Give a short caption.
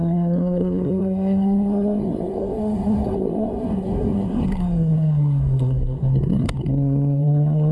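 Ford Fiesta ST Mountune MR200's 2.0-litre four-cylinder engine, heard from inside the cabin while driven hard up a hill-climb course. The engine note climbs and falls several times as the car accelerates and slows for corners.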